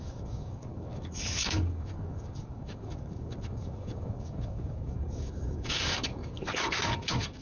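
A steel square sliding and scraping across a bare steel plate: one short scrape about one and a half seconds in, then another scrape and a quick run of sharp knocks and scrapes near the end as it is shifted and set down.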